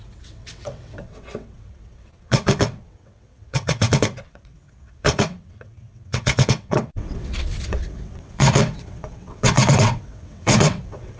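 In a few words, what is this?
carving gouge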